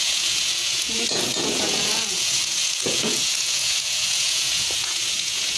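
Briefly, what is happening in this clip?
Sliced bitter gourd frying with a steady sizzle in a metal pan.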